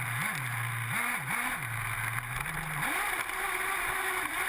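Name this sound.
RC car engine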